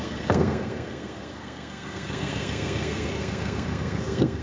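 Land Rover 2.7-litre TDV6 diesel V6 idling steadily, with a sharp knock about half a second in.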